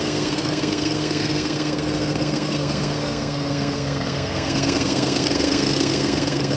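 Dirt bike engine running steadily at cruising speed, heard up close from on the bike, with wind and road noise; it gets a little louder about four and a half seconds in.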